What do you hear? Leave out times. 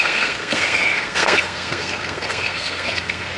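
Radio-controlled Slash truck driving off over a dirt track: a wavering motor whine with a few knocks as it bounces.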